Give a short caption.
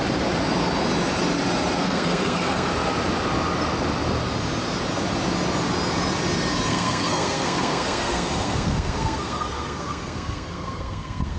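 Bombardier MR-90 electric multiple-unit train rolling past and away along the track, with faint wheel squeals gliding down in pitch.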